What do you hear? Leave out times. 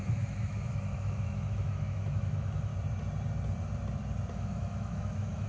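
Hitachi Zaxis 210 amphibious excavator's diesel engine running steadily under load as the arm and bucket work.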